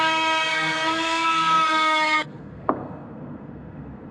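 Plunge router running at speed with a steady high whine while routing along a guide rail in wood. It cuts off abruptly about two seconds in, followed by a single sharp click and low room noise.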